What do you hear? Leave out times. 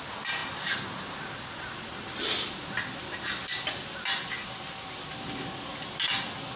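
Sheet-metal parts of a Swedish M40 mess-kit stove clinking as they are handled and fitted: a scattering of sharp metallic clicks and knocks, with a couple of them coming in quick pairs.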